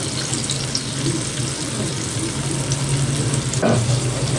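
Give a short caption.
Flour-coated fish pieces shallow-frying in oil in a small pan.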